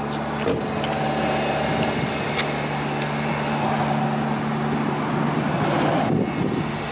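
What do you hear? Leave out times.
1992 Subaru Sambar kei truck's four-cylinder engine idling steadily on a cold start, at a slightly raised fast idle.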